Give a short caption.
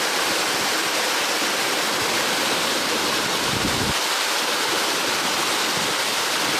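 Small waterfall cascading over rocks into a shallow pool, a steady rush of splashing water.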